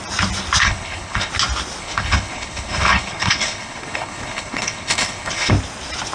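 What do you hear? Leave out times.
Scattered clicks, scrapes and knocks of a Honda XL250S's rear drum-brake shoes and return springs being worked off the brake backing plate by hand.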